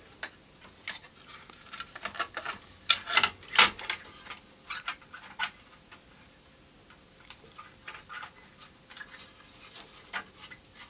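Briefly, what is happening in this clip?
Irregular clicks, taps and knocks of a power supply circuit board being fitted back into a DVD recorder's metal chassis, its cable plugs pushed into their connectors.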